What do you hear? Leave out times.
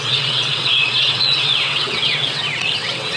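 Many small birds chirping together, a dense chorus of short, overlapping calls that rise and fall in pitch, over faint outdoor hiss.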